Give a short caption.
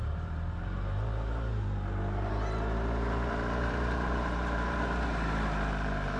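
Golf cart driving through fresh snow: its motor runs with a steady low rumble.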